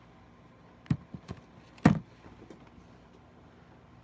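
A few short knocks: three quick ones about a second in, then a louder one about two seconds in, followed by a few fainter ticks.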